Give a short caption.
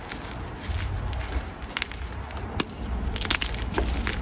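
Gym chalk being crushed by hand: scattered light crackles and crunches over a steady low wind rumble on the microphone.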